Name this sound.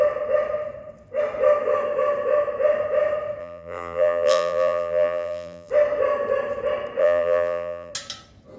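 dog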